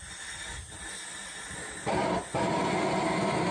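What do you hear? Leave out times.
Large antique Fairbanks-Morse single-cylinder engine.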